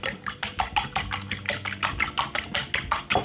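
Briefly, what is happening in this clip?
Metal fork beating two raw eggs in a ceramic bowl, its tines clinking against the bowl in a quick, steady rhythm.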